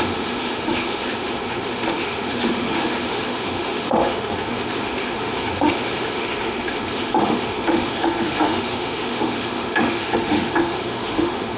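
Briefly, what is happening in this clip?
Hot cooking oil sizzling steadily in a frying pan, with scattered light clicks and knocks of a utensil against the pan.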